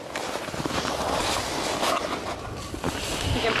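Footsteps crunching in snow, with a few irregular knocks, and a voice beginning to speak at the very end.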